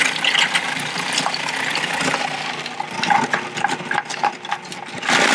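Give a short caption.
Food processor motor running as carrots are pushed down the feed tube onto the shredding disc, with a steady hum under a grating, clattering noise.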